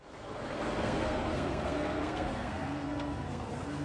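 Steady outdoor street-festival background noise, a broad rush with faint wavering voices in it, coming in quickly just after the start.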